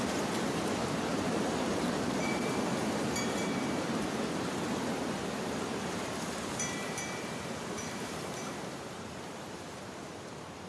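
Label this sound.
ambient noise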